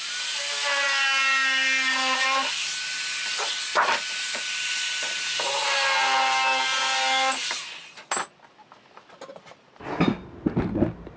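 Handheld electric power tool cutting thin aluminium sheet, its motor whining through the cut for about seven seconds before it stops. A few knocks and clatter follow near the end.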